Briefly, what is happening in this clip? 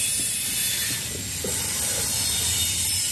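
An intermodal container train's freight cars rolling past, a steady loud rumble of wheels on rail with a thin high-pitched wheel squeal over it.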